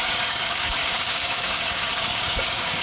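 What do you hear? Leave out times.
Vegetables frying in a wok over a wood fire, a steady sizzle that slowly fades.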